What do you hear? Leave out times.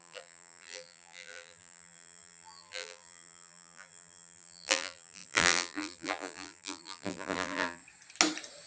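A metal spoon clinking and scraping against a large metal cooking pot of soup while it is stirred and served from, in irregular knocks and clinks.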